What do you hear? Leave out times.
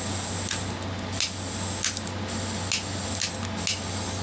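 Six sharp clicks and taps from small hand tools being handled and set down on the bench, over a steady low electrical hum.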